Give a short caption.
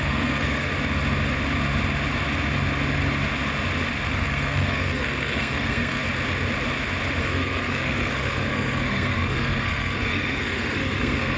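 Single-engine light aircraft's piston engine and propeller running steadily in level flight, a constant low drone. A strong rush of wind over the microphone, which is mounted outside on the wing strut, runs under it.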